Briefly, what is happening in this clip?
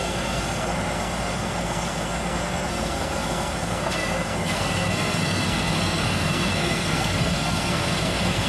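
A steady mechanical drone, like a large engine or machine running close by.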